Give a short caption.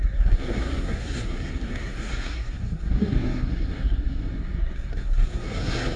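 Snowboard edges scraping and hissing over groomed snow as the rider carves turns, mixed with wind rushing over an action camera's microphone.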